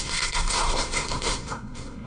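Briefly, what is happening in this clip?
Foil wrappers of hockey card packs crinkling and tearing as the packs are opened, with cards handled and sorted in irregular bursts of rustling and crackle.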